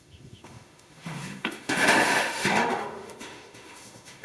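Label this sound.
pot lid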